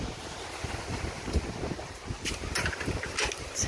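Wind buffeting the phone's microphone with a low rumble, and a few sharp clicks in the second half.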